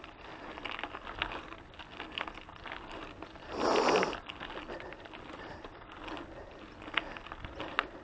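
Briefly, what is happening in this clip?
Mountain bike riding over a dirt and gravel trail.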